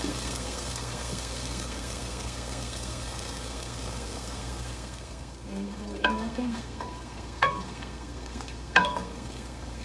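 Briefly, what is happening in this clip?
Pork and chicken pieces sizzling in a pot in soy sauce.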